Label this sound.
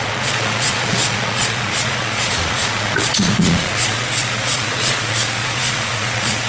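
handling noise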